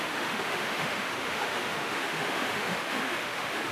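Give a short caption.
River water rushing steadily in an even, unbroken wash.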